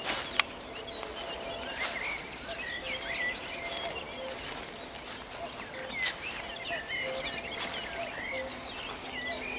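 Dawn chorus of many small songbirds singing and chirping over a meadow, with a low note repeating about once a second. A few brief sharp noises cut across it, the loudest about half a second in.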